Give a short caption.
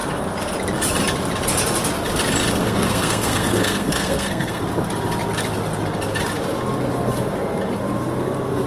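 Cabin sound of a 2016 New Flyer XN40 bus: its Cummins Westport ISL-G natural-gas engine and Allison B400R transmission running steadily under the body noise.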